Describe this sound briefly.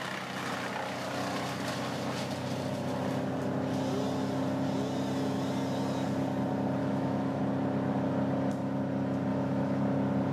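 An engine running steadily at a constant speed, with faint wavering tones above its steady hum.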